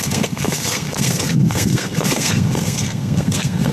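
Footsteps through wet, matted dead grass: a run of soft, irregular steps.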